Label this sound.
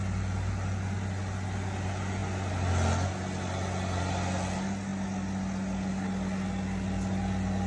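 engine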